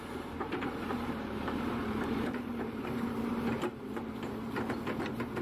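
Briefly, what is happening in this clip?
Kato HD512 crawler excavator's diesel engine running steadily under load while it digs wet mud, with frequent knocks and clanks from the bucket and arm.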